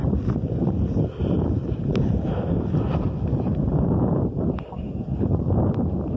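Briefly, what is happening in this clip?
Wind buffeting the phone's microphone.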